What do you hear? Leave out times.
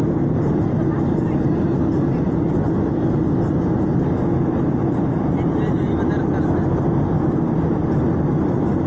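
Airliner cabin noise in flight: a steady, unchanging rush of engine and airflow noise with a low hum.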